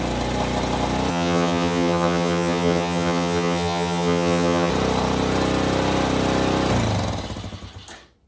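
A 110cc Chinese ATV's single-cylinder four-stroke engine idling steadily at a high idle that the idle screw would not bring down, which the owner suspects is a throttle stuck open or a carburettor slide not fully set. About seven seconds in it is shut off and runs down to a stop within a second.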